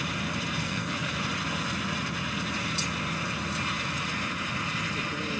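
Tractor running steadily as it pulls a Pushpak ratoon manager's tines through dry, hard soil and sugarcane trash, with one sharp click about two and a half seconds in.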